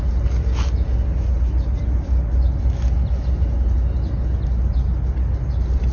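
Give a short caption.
Outdoor ambience of a steady low wind rumble on the microphone, with a few light clinks and clicks of tableware and camping gear being handled.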